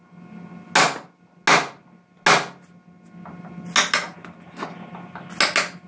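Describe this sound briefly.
Hammer strikes on a chisel held along a scribed line in a solid-wood board.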